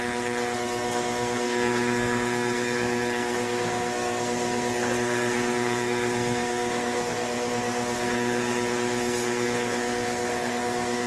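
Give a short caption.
Plustek MobileOffice S420 portable sheet-fed scanner running a scan, its motor drawing the paper through with a steady whine of several tones that starts abruptly.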